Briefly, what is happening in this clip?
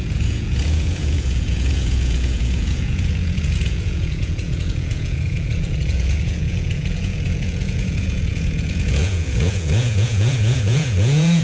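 Chainsaw making the felling cut at the base of a tree trunk.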